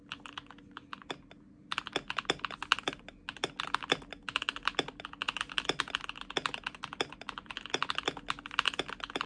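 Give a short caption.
Typing on a custom KBD67 Lite gasket-mount mechanical keyboard with lubed, filmed Burgundy King frankenswitches, a polycarbonate plate and PBT Cherry-profile keycaps.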